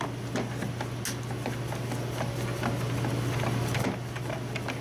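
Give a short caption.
Hand screwdriver turning a screw out of a battery chainsaw's plastic housing: irregular clicks and ticks of the bit and screw against the plastic, over a steady low hum.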